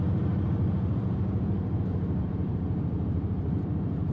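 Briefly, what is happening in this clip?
Semi-truck diesel engine and tyre noise at highway speed, heard inside the cab as a steady low drone.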